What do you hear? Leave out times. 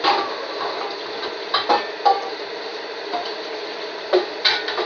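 Dishes and cutlery being handled in a kitchen: a dozen or so irregular sharp clinks and knocks, over a steady background hum.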